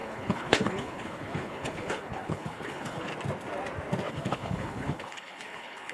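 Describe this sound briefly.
Show-jumping horse cantering on grass, its hoofbeats thudding in a quick rhythm.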